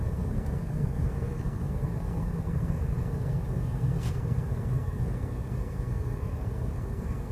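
Low, steady rumble of engine and tyre noise inside the cabin of a Peugeot car moving slowly. A single light click comes about halfway through.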